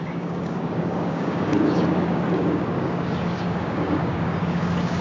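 A steady low engine drone under outdoor ambient noise, growing slightly louder over the first two seconds, with a few faint high chirps.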